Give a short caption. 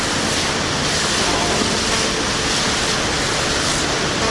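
Fast-flowing river water rushing over rocks and cascades, a steady rush of noise.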